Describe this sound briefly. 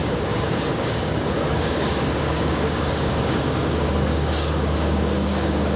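Empty passenger coaches rolling slowly along the platform behind a diesel shunter, with a steady low hum under the rumble of the train.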